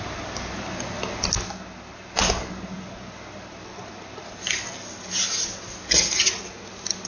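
Handling noise on a desk: two sharp clicks a little under a second apart, about one and a half seconds in, then a cluster of knocks and scrapes around four and a half to six and a half seconds in.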